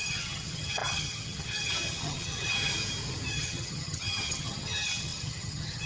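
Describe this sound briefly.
Many short, high-pitched animal chirps and squeaks, over a steady low rumble, with two sharp clicks.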